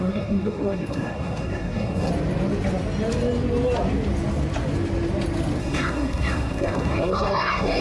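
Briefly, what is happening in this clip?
Outdoor street voices: overlapping talk with children shouting and calling.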